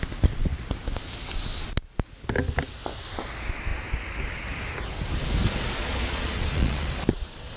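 A GoPro camera being handled: fingers rub and knock against its housing, with a couple of sharp clicks shortly before two seconds in, over a steady rushing hiss.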